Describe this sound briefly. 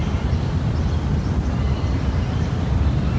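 Scattered faint bird calls over a steady low background rumble.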